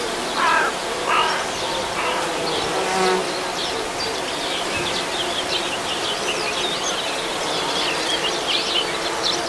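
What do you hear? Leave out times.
Bumblebees and honeybees buzzing steadily while foraging on flowering phacelia.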